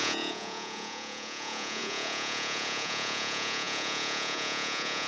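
Large cordless impact wrench hammering steadily on a big 1-13/16 in. socket, failing to break loose a tight nut on a hydraulic cylinder's end.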